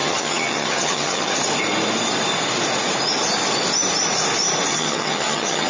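Outdoor ambience: insects droning steadily over a low even hiss, with a few short high chirps in the middle.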